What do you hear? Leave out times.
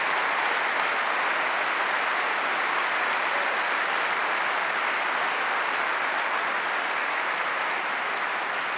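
A large audience applauding steadily.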